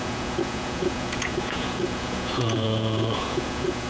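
Computer mouse clicking a few times over faint room noise, with a brief low pitched hum near the middle.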